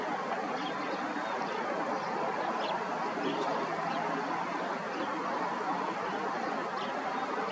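Steady dense background noise with no change in level, with a few faint, short high chirps scattered through it.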